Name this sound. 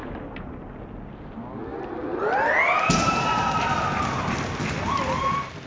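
siren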